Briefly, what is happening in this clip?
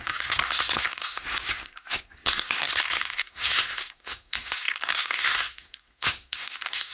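Hands kneading, squeezing and stretching pink glitter slime (clear slime with eyeshadow and makeup mixed in), making waves of sticky crackling and tiny popping clicks.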